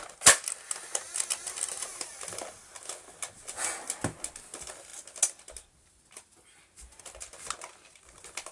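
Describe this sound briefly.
Irregular clicks, knocks and rustles of a child moving about a small bedroom.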